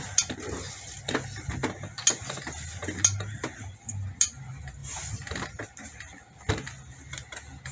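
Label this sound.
clothes iron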